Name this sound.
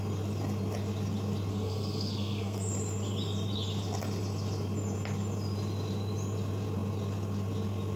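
birds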